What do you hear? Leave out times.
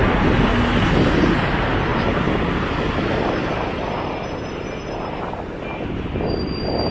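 Street traffic.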